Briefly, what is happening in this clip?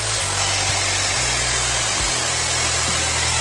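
Dyson Airwrap hair styler running.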